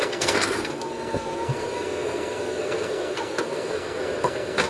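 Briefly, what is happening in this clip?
JCB 3DX Super backhoe loader's diesel engine running steadily under hydraulic load as the backhoe arm works, its pitch dipping briefly now and then. Scattered sharp knocks of the bucket against the logs.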